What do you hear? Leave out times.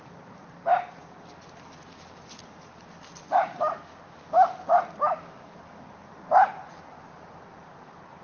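A dog barking: repeated short barks, some single and some in quick runs of two to four, with pauses between the groups.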